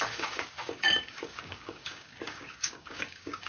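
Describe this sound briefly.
Close-up tableware clatter during a meal: wooden chopsticks clicking and scraping against ceramic and glass bowls, with several short ringing taps on a dish. Plastic gloves crinkle and boiled chicken is torn apart by hand between the taps.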